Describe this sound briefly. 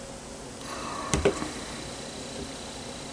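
Canned imperial stout being poured into a stemmed glass, a faint liquid pour with a thin, fizzy sound that the reviewer takes as a bad sign for the beer's body.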